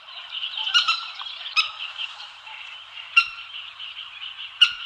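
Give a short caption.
Common moorhen calling in three separate bouts.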